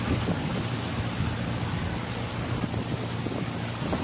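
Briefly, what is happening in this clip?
A boat's engine running steadily with a low drone, under wind and water noise.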